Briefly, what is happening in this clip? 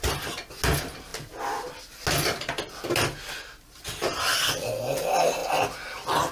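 Punches landing on a hanging punching bag.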